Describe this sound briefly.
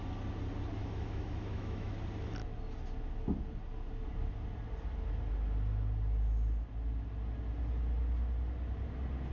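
Diesel railcar's engine rumbling as the train pulls away from the station, swelling in surges as it takes power.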